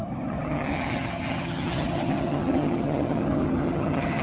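Red Arrows' BAE Hawk jets flying over in formation: loud, steady jet noise with a low rumble, growing slightly louder through the pass.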